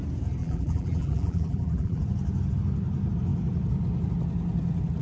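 A car engine running steadily with a low rumble.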